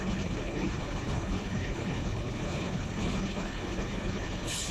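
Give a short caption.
1250 cantilever twist machine (a cable stranding machine) running: a steady mechanical drone carrying several steady tones.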